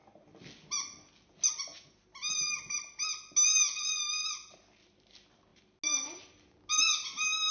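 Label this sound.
squeaky toy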